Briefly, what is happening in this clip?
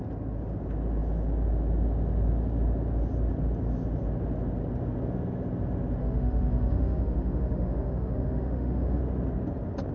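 Steady road and engine noise heard from inside a moving car, with a deep rumble that swells several times. A car horn sounds.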